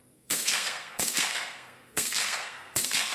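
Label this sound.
gunshot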